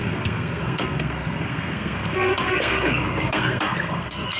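Sharp metal clicks and taps of tools and parts being handled during work on a scooter, over a steady rumble of road traffic, with a short vehicle horn toot about two and a half seconds in.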